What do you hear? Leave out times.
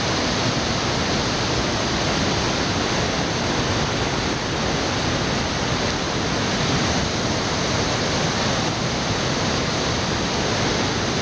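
Steady rush of a waterfall: an even, loud noise of falling water that does not let up.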